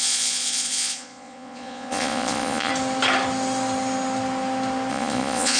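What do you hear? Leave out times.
Electric arc welding on steel tubing: two welds, each a steady crackling hiss.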